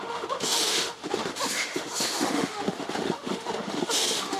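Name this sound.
chicken feed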